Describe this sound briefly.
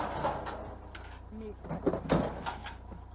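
Scrap metal being unloaded and thrown onto a scrapyard pile: repeated clanks, knocks and rattles.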